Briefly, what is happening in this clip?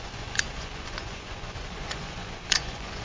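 Sharp metallic clicks and clinks from the metal parts of a Sougayilang Thunder LS40R overhead fishing reel being handled and fitted together by hand, coming at irregular moments.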